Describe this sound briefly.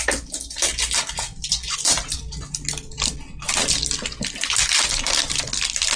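Foil wrapper of a 2020 Topps Chrome Formula 1 trading-card pack being torn open and crinkled by hand: irregular crackling with a couple of sharp snaps.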